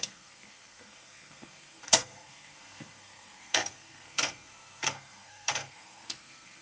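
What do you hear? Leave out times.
Ace Silver Machine fruit machine's reel mechanism clicking as it plays.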